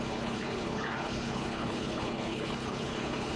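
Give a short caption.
Small engine of a hydraulic rescue tool's power unit (jaws of life) running steadily.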